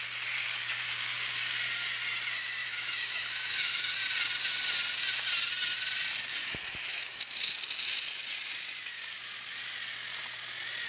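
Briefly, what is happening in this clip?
Battery-powered TrackMaster toy train running on plastic track: a steady rattling whir of its small motor and gears, with a whine that wavers slightly in pitch.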